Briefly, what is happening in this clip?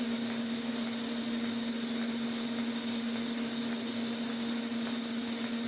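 TIG welding arc on a stainless steel turbo manifold elbow, burning continuously: a steady hiss with a steady buzzing hum.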